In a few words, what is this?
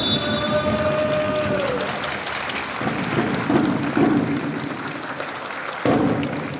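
crowd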